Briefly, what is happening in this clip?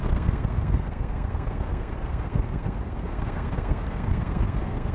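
Storm wind gusting against the nest-box microphone, a loud, unbroken low rumble that flutters with the gusts, over a steady hiss of heavy rain.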